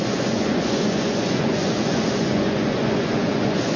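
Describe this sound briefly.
Automatic marble spraying machine running: a loud, steady hiss from the spray head over a constant mechanical hum.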